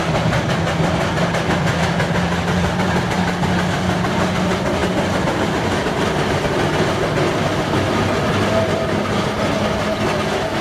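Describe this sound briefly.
Steam traction engines driving past one after another, running with a rapid, even rhythmic beat. The sound dips briefly.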